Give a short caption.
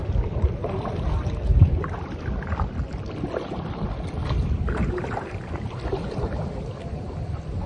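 Paddles dipping into calm water from inflatable sea canoes, with short irregular splashes and drips, over a low wind rumble on the microphone.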